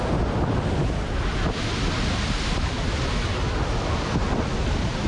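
Heavy sea surf breaking and washing over a rocky shoreline, a loud, steady churning rush, with wind buffeting the microphone.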